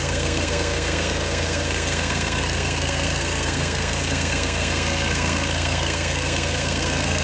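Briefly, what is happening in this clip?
Engine of an old Vermeer stump grinder running steadily.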